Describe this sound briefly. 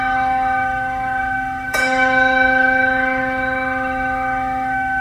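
A single handbell rung slowly to chime the hour.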